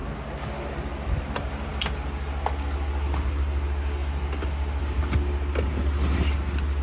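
A steady low hum, with scattered soft clicks and fabric rustling as bed sheets are pushed into a washer-dryer drum.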